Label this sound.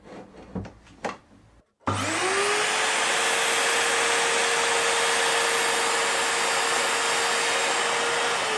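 mitre saw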